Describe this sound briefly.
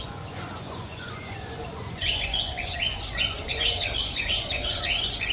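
Outdoor birdsong over a steady high insect drone.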